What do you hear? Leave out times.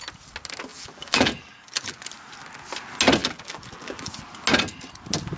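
Racing axe chopping a standing block of wood.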